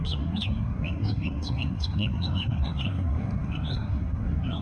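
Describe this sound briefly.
A small songbird chirping in quick runs of short, high notes over a steady low rumble of city traffic.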